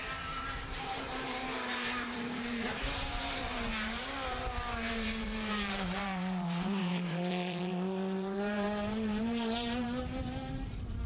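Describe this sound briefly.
Honda Civic rally car's four-cylinder engine running hard at high revs.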